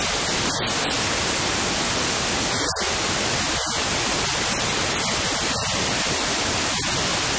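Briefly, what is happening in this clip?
Steady, even hiss of static noise with no other sound in it.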